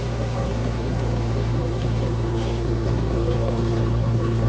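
A steady low hum made of several even tones, with a few faint scrapes and clicks from a spatula stirring a creamy pasta, chicken and broccoli mixture in a skillet.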